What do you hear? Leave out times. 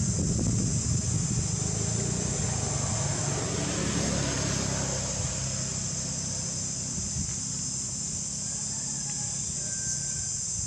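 Insects making a steady high-pitched drone throughout.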